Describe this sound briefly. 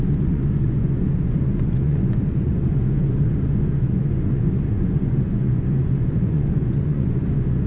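Steady in-flight cabin noise of a Boeing 787-9 after takeoff: the Rolls-Royce Trent 1000 engines and the airflow make an even, deep rumble that does not change, with a few faint ticks.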